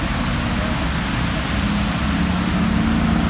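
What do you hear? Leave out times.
Heavy rain falling steadily as a continuous hiss, mixed with the low rumble of road traffic passing.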